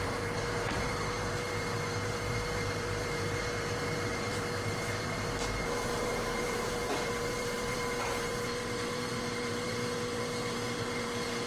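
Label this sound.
motor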